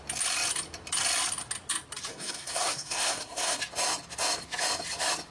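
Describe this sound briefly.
One-ton manual chain hoist lifting a heavy boulder as its hand chain is pulled hand over hand.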